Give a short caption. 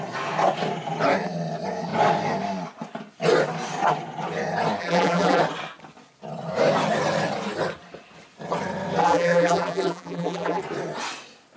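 Dogs growling in play while tugging on a rubber toy.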